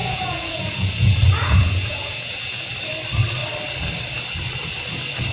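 Spice masala frying in oil in the pan, a faint steady sizzle, with a few soft low thumps about a second and a half and three seconds in.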